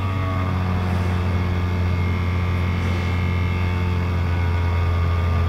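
Steady low hum with several faint, steady whining tones above it, from a laptop working under a GPU benchmark load.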